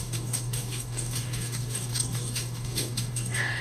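A pet dog moving about: a quick, irregular run of light clicks over a steady low hum, with a brief higher-pitched sound near the end.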